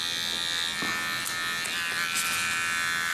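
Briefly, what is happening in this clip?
Small electric hair clipper buzzing steadily as it trims the neckline contour and takes away stray hairs.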